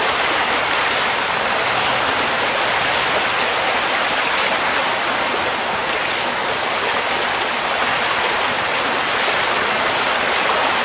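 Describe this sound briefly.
Creek water running: a steady, even rush of flowing water with no breaks.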